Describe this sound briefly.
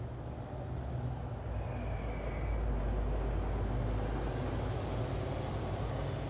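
A city bus driving past close by.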